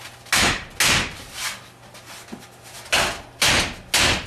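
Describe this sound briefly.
Sheet metal being struck over an angle iron clamped to a workbench to form a 90-degree bend: about eleven sharp metallic blows in groups of two or three, each ringing briefly.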